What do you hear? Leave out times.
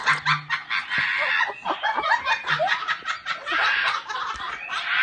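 People laughing and chuckling in repeated short bursts.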